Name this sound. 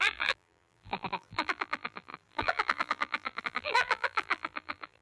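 laughter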